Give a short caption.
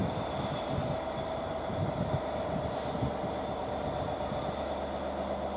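A train running.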